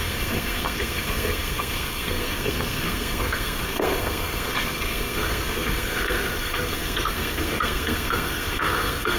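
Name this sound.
wrench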